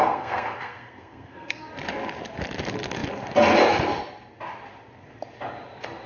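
Clear plastic bag of grapes crinkling and rustling close to the phone's microphone, in several loud bursts with handling knocks, the loudest about four seconds in.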